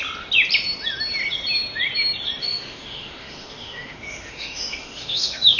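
Small birds chirping and tweeting in quick overlapping calls. The calls are busy at first, thin out in the middle, and pick up again near the end.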